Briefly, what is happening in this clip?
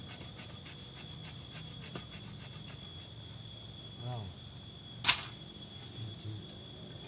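Insects chirring steadily in the forest, a fast high-pitched pulsing buzz.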